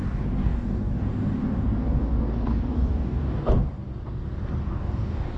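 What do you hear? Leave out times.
A steady low vehicle rumble.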